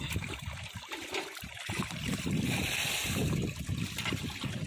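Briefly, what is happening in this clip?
Water trickling and splashing as it runs out of a bamboo fish trap into a woven basket, with small fish flapping in the shallow water.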